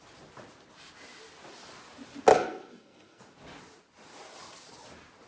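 A thrown person landing on the padded training mat: one sharp, loud slap about two and a half seconds in, amid soft rustling of gi cloth and shuffling feet.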